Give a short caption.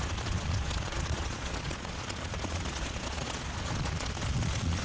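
Heavy rain falling steadily on wet pavement and on an umbrella overhead. A few brief low rumbles rise under the rain at moments.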